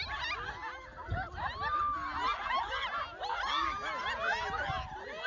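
A group of young people shouting and laughing over one another, many voices at once, as a tug-of-war is pulled.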